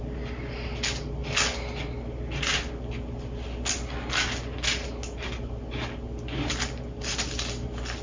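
Spatula scraping and smearing ointment across a paper-covered ointment slab in short, irregular strokes, some sharper than others. This is the mixing of nitroglycerin into the ointment base until it is evenly incorporated.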